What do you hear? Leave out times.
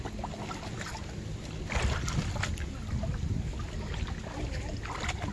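Wind rumbling on the microphone, with muddy river water sloshing and roots rustling as a man gropes by hand inside a hole in the bank.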